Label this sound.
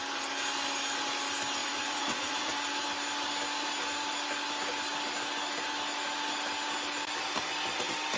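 hand mixer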